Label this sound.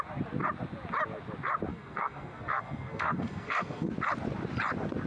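dog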